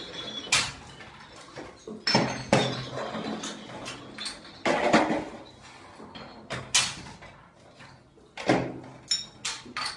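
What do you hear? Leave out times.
Glass soft-drink bottles clinking and the metal lever of a hand-operated bottling machine clanking, in irregular sharp knocks, some ringing briefly.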